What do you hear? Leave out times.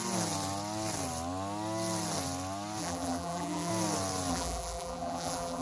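Mitsubishi TL33 two-stroke brush cutter spinning serrated nylon trimmer line through thick grass.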